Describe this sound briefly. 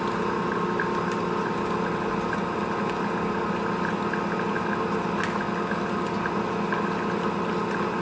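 Stand mixer motor running steadily, its whisk beating egg whites with sugar and cornstarch into meringue.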